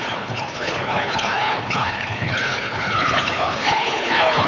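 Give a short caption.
A basketball being dribbled on a hardwood court, with repeated bounces under steady arena crowd noise.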